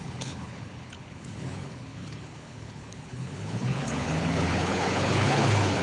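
A motor vehicle's engine running with a low hum. From about halfway through, engine and road noise swell to a peak near the end, like a vehicle passing close by.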